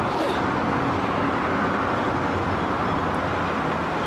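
Steady road and engine noise of a vehicle driving along a highway, heard from inside the cab.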